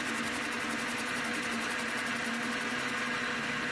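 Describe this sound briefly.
Boring machine running steadily as its cutter bores out the cylinder opening of a motorcycle crankcase, an even motor hum with the scrape of the metal cut.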